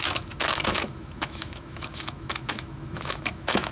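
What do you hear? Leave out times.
Crinkly plastic wrapper of a cookie package rustling and crackling in irregular bursts as it is handled and peeled open.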